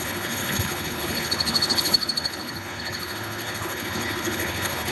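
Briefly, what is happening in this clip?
Metal lathe running while a cutting tool is held against a spinning truck-engine piston, machining its rim.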